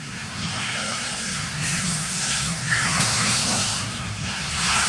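Outdoor background noise: a steady low hum under a rushing hiss that swells and fades twice.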